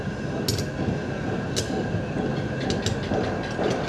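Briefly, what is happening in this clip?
Ring spanner turning a terminal nut on a starter motor's solenoid: scattered small metallic clicks and clinks as the spanner is worked.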